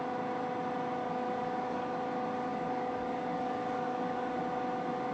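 Hydraulic power pack running steadily, its pump giving a constant hum and whine as it drives a concrete shear's jaws slowly open.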